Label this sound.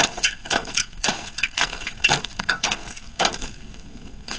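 hammer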